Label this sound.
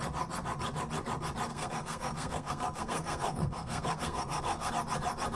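hand file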